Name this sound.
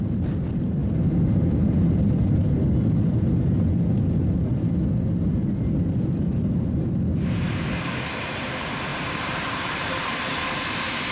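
jet engine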